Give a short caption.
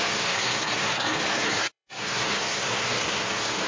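Heavy rain falling steadily, a dense even hiss.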